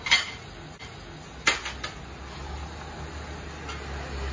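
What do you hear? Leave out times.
Metal clinks of a spoon and cookware against cast-iron bánh xèo pans.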